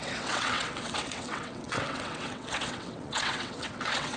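Dressed romaine lettuce and croutons being stirred and tossed in a bowl with a spatula: irregular rustling and crunching, with a few light knocks.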